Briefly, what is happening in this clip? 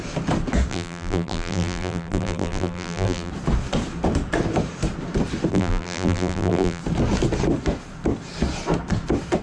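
Hands and forearms slapping, knocking and shoving against a Mook Jong wooden dummy's tape-wrapped arms and body: a continuous, irregular run of quick knocks and thuds.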